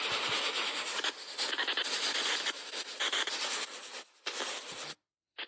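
Phone spirit-box app sweeping through radio frequencies, playing loud static hiss chopped into short blocks a fraction of a second long. The static cuts off suddenly near the end as the app's noise gate is switched on, leaving one short blip.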